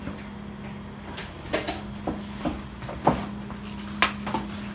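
Small things being handled on a workbench: a string of sharp, irregular clicks and knocks starting about one and a half seconds in and stopping just before the end, over a steady low hum.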